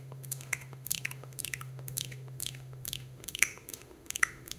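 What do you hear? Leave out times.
Close-miked ASMR mouth sounds.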